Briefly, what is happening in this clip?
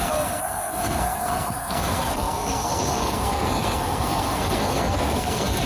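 River water rushing over a shallow riffle and a low dam spillway: a steady wash, with some wind noise on the phone microphone.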